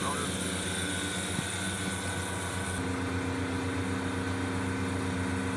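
Refrigeration condensing unit running, its compressor and condenser fan motors making a loud, steady mechanical hum with fan hiss. About halfway through, the high hiss falls away and a lower steady hum comes forward.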